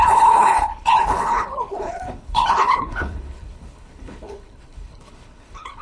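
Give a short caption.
Staffordshire bull terrier vocalising in a run of short, pitch-bending whines and yelps.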